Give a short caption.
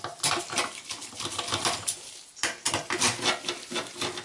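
Screwdriver backing out the hard drive's mounting screws from a steel PC drive cage: an irregular run of small metal clicks and rattles, pausing briefly a few times.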